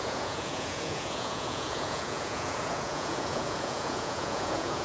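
Steady rush of water gushing from an 8-inch inlet pipe into a harvest pool packed with thrashing carp.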